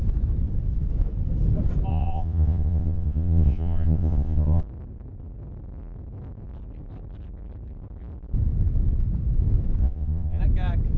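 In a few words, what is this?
wind noise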